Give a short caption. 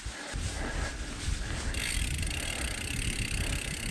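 Mountain bike being ridden on a dirt trail.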